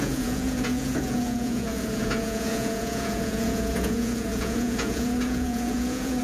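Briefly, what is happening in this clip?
Mobile crane's diesel engine running while the crane drives on a rough dirt road, heard from inside the cab.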